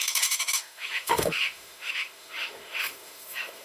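Metal parts of a restored cast-iron block plane being handled and fitted by hand: a quick run of clicks, a single knock about one and a half seconds in, then a string of short squeaks.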